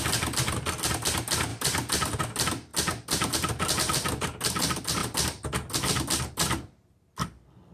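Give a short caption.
1969 Hermes 3000 manual portable typewriter being typed on: type bars striking the platen in quick runs of keystrokes.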